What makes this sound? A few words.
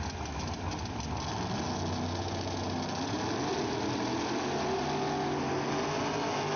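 race car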